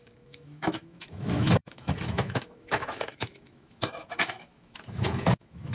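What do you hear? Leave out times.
Self-defense keychain pieces being handled: plastic keychain parts clattering and metal key rings jangling in short, irregular rattles and clicks as they are picked out of bins and drawers.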